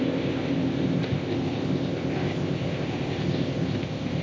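Vaporetto waterbus engine running steadily under way, a low drone, with water rushing and splashing past the hull.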